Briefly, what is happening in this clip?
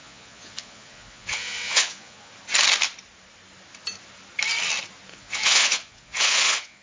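Cordless drill-driver with a socket, run in about eight short bursts against a nut on a Ryobi grass trimmer's small engine.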